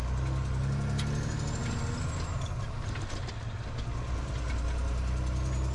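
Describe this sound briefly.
A truck's diesel engine running under way, heard from inside the cab. Its pitch rises and falls as the truck changes speed.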